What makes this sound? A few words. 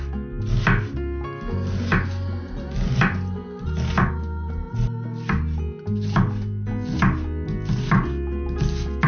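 knife chopping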